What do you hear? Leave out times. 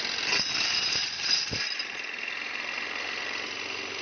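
Hand-made maize milling machine running and grinding maize kernels: a continuous rattling mechanical din with frequent sharp knocks.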